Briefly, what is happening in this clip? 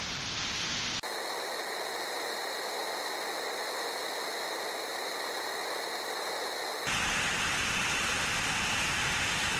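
Rocket engine of a Dawn Mk-II Aurora spaceplane hot-firing on a tied-down static test, a continuous loud rushing noise.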